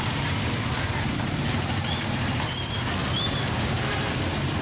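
Steady low rumble of road traffic, with a few faint, short high chirps between about two and three and a half seconds in.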